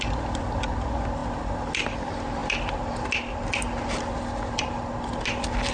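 Hand pruning secateurs snipping small twigs off a plum tree: a string of sharp, irregularly spaced clicks.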